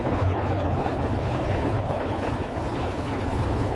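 Steady, rumbling noise of a subway train running through a tiled station.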